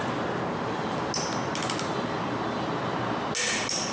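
Click-type torque wrench being pulled on a cylinder head bolt. A few light clicks, then a sharp, loud click about three and a half seconds in and a second one a moment later: the wrench breaking over at its 75 ft-lb setting.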